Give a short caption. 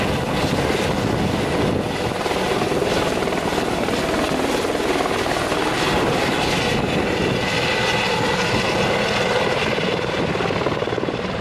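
A light helicopter's turbine and rotor running loud and steady at takeoff power as it lifts off, with a high steady whine over the rotor noise.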